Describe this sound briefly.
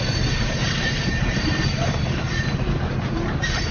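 Train rolling on rails: a steady low rumble with thin, steady high tones above it and a few louder rattling passages.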